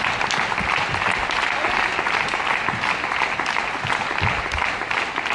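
Applause: many people clapping at a steady level, a dense patter of hand claps.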